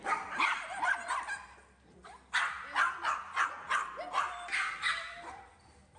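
Small dog yapping repeatedly in two quick runs of short, high barks, with a lull in between.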